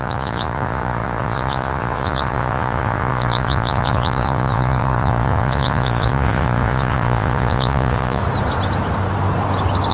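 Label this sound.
goldfinch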